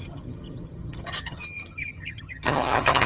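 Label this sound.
engine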